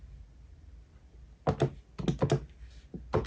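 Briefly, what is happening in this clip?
Keys being tapped on a keypad in three short runs of clicks while a calculation is entered.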